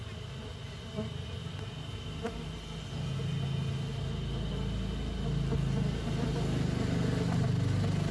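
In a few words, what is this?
stingless bees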